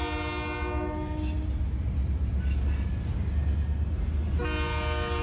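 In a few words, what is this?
train horn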